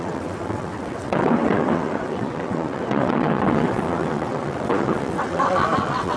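Aerial fireworks shells bursting: three booms about two seconds apart, each trailing off in a rolling echo.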